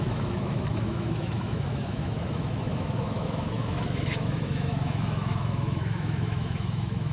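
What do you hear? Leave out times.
Steady low engine rumble of motor traffic, with a few faint clicks.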